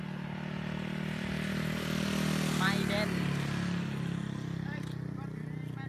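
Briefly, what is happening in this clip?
Engine of a radio-controlled paramotor running steadily, held up by hand before launch.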